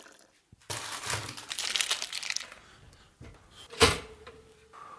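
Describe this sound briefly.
Breakfast being made by hand.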